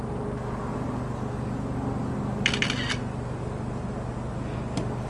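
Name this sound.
smartphone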